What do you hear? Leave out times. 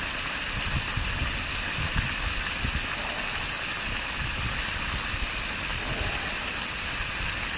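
Water gushing out of the open end of a blue flexible hose and splashing over rocks: a steady rushing hiss.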